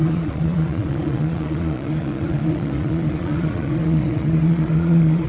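Two stationary double-deck electric passenger trains standing at the platforms, their onboard equipment giving a steady low hum with two droning tones, the lower one swelling and fading slightly.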